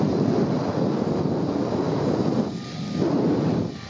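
Loud rush of wind buffeting the microphone while riding a zipline at speed, easing briefly twice, about three seconds in and near the end.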